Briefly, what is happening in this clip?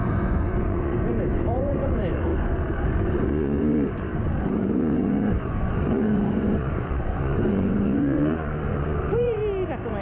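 Yamaha YZ250 two-stroke dirt bike engine under riding load, its revs climbing and dropping again and again.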